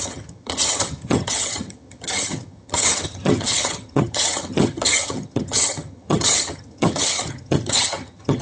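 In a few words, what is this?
ratchet wrench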